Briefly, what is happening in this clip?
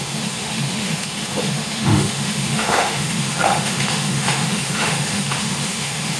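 Sliced onions, cherry tomatoes and garlic sizzling in oil in a frying pan: a steady hiss with occasional sharp pops.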